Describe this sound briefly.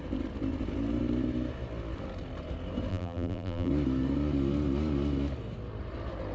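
Beta 300RR two-stroke dirt bike engine being ridden.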